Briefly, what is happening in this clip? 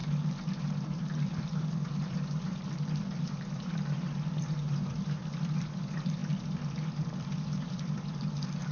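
Chicken pieces deep-frying in a commercial stainless-steel fryer, the hot oil bubbling and crackling steadily over a steady low machine hum.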